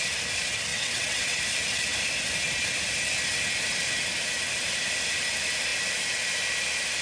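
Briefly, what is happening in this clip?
Lancair's 750 hp turboprop engine running on the ground, its four-bladed propeller turning: a steady turbine whine with high tones over propeller and exhaust noise.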